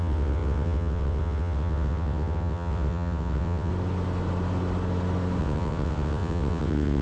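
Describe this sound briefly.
Single-engine light aircraft's piston engine and propeller heard from the cockpit.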